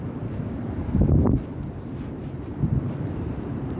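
Wind buffeting the microphone as a steady low rumble, with a louder burst about a second in and a smaller one near three seconds.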